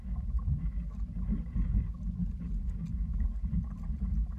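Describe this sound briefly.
Wind buffeting the microphone of a sailing outrigger kayak out on choppy sea, a low rumble. Water slaps and splashes against the hulls.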